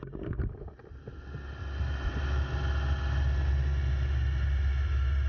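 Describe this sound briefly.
East Wind YCT356S-S mini crawler dozer working under load, its engine running with a steady high whine as it pushes soil with its blade.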